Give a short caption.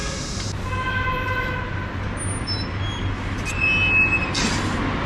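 Street traffic rumbling steadily, with a few vehicle horn toots.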